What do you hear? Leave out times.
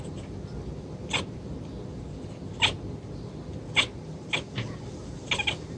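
House cat chirping and chattering at birds through a window screen: a series of short, sharp chirps at uneven intervals. This is the excited prey-watching sound cats make at birds they can see but cannot reach.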